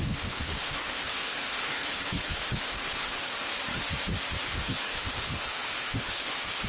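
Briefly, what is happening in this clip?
Riding noise on a motorcycle-mounted microphone: a steady hiss of wind.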